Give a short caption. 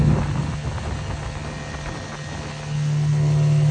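Outboard motor pushing a small aluminium boat along at a steady pitch.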